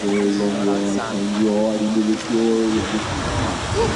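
A voice singing long held notes that step between a few pitches, breaking off about three seconds in. A rushing noise follows.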